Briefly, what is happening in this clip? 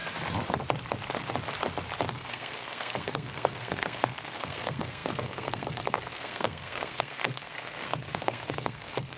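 Steady rain falling in a forest, with many scattered sharp drop sounds striking nearby surfaces.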